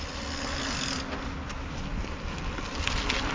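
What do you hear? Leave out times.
A bicycle rolling past on a paved path.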